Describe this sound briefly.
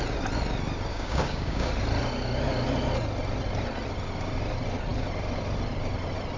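A single-cylinder adventure motorcycle's engine running at low speed while riding over bare rock, with heavy wind rumble on the microphone.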